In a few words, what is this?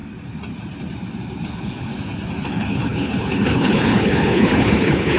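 train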